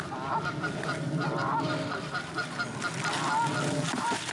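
Waterfowl calling with repeated short honks, and two sharp knocks a little after four seconds in.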